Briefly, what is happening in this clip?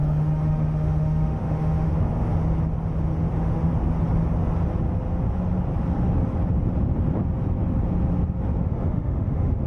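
Supercharged four-cylinder engine of a 2017 Yamaha FX SVHO jet ski accelerating to full throttle.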